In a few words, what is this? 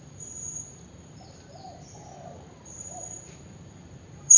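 hanging parrot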